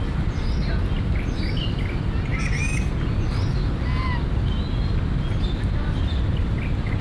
醉月湖, National Taiwan University - Bird sounds and Goose calls
At the university, Bird sounds, Goose calls, pigeon